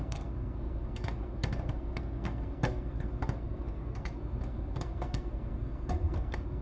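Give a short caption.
Popcorn kernels popping inside a frying pan under a glass lid: a fast, irregular patter of small pops.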